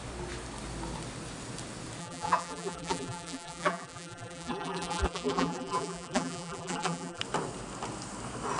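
Sliced mushrooms and garlic frying in butter in a frying pan, sizzling steadily, while a slotted plastic spatula stirs them, scraping and knocking against the pan with many sharp clacks from about two seconds in.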